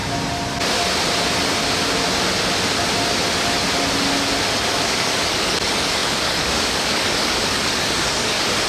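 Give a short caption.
Steady rush of water from a broad waterfall, an even full-range noise.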